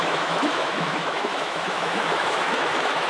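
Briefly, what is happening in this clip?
Steady rush of a flowing river.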